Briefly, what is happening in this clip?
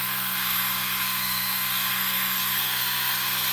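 Creality Falcon2 22W diode laser engraver running while it cuts a test grid in plywood: a steady hiss of its air assist and fan over a low hum.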